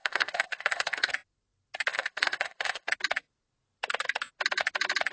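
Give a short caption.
Typing on a computer keyboard.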